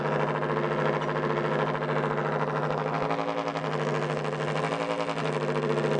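Solar-heated thermoacoustic engine, a glass tube closed by a membrane, running with a steady low buzz at one pitch. The air column oscillates inside the tube and drives the membrane.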